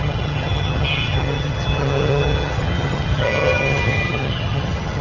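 Steady low background rumble with horns tooting a few times, the longest and loudest about three and a half seconds in.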